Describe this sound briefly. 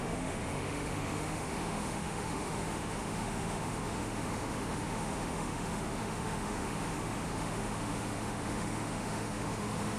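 Aeroprakt A22 L2 ultralight's engine and propeller at full takeoff power, heard from inside the cockpit.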